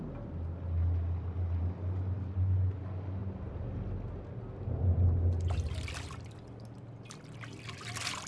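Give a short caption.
A low steady hum, with liquid splashing and trickling over it in two spells.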